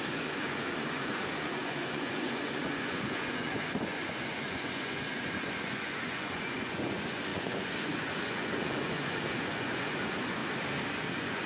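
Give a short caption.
Mixed freight train's wagons rolling past at close range: a steady rumble of steel wheels on the rails.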